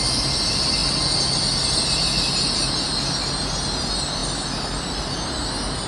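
GWR Hitachi Class 800 Intercity Express Train moving slowly past the platform as it leaves the station. There is a steady high hiss throughout, and a low hum that drops away about half a second in.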